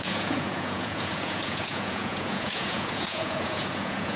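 Elephant feeding on leafy branches: four short, sharp rustles and snaps of leaves and twigs being stripped, spread over a few seconds.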